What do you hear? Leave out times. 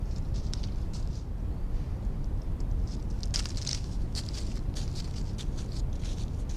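Roe deer walking through dry leaf litter close to the microphone.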